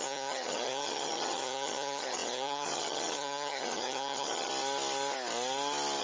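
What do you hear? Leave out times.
STIHL 070, a big two-stroke chainsaw, running at full throttle while ripping lengthwise along the grain of a large log.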